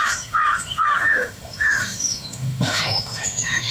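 Crows cawing faintly in the background, a run of short caws in the first two seconds, followed by a brief scrape about three seconds in.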